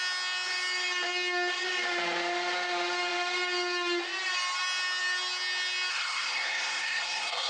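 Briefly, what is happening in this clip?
A high-speed power cutting tool running with a steady whine as it cuts through the cured fiberglass edge of a mold, with a gritty grinding noise under the whine.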